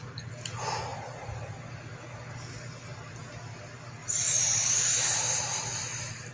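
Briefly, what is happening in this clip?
A man taking slow, deep breaths, heard mainly as two long exhales through pursed lips.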